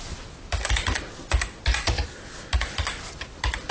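Typing on a MacBook Pro laptop keyboard: quick runs of key clicks in about five short bursts with brief pauses between.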